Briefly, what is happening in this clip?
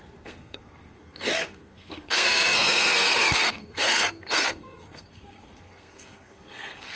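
Cordless drill-driver running in spurts as it drives the screw of a metal hose clip tight.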